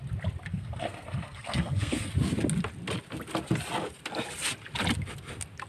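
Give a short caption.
Water lapping against a wooden outrigger boat, with wind on the microphone and irregular knocks and handling noises on the boat.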